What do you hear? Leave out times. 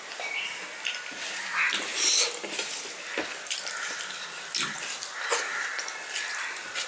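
Close-miked mukbang eating sounds: a person chewing a mouthful of rice and curry with wet smacking clicks and breathing through the nose, while fingers squish and mix rice with curry and dal on a steel plate.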